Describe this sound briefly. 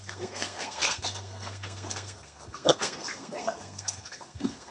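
Restless piglets calling in short, irregular grunts and squeals.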